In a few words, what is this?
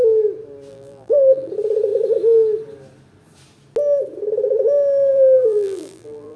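dove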